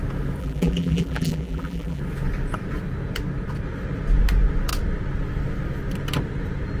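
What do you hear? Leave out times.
Scattered sharp clicks and light knocks from hands working the plastic casing and power switch of a MET AIR T-100 mattress compressor.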